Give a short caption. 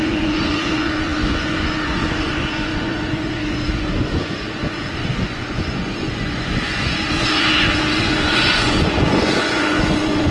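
Jet airliner engines running with a steady whine of several held tones over a rushing noise.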